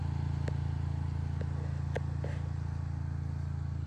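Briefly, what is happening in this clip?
Lawn mower engine running steadily, a low even hum.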